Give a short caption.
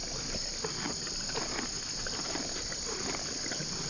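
Pony tearing and chewing grass: repeated crisp, irregular crunching and ripping bites. Under it runs a steady high chirring of insects.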